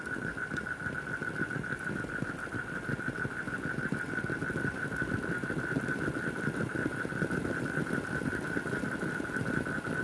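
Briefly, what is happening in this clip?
Heavy rain falling as a dense, steady patter.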